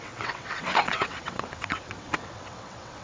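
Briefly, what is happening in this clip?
Newborn kittens and their mother cat shifting about on a bedsheet.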